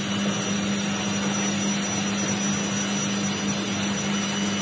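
Steady low hum with a faint high whine above it, unchanging throughout: room tone with no distinct events.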